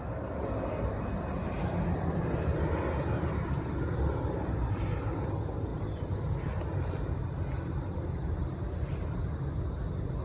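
Distant jet airliner's engines, a steady low rumble with a hiss, as it climbs away after takeoff.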